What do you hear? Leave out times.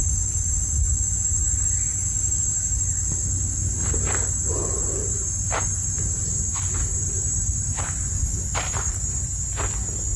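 Steady, high-pitched drone of an insect chorus in dry forest.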